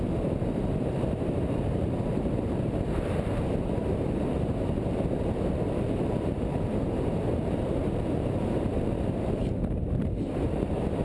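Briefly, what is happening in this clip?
Steady, loud wind noise from airflow buffeting the camera microphone during paraglider flight.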